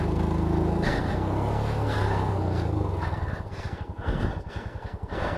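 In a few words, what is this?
motorcycle engine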